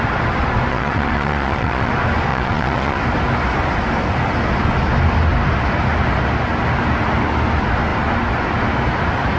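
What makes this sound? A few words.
road traffic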